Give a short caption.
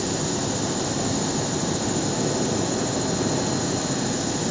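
Steady rushing background noise.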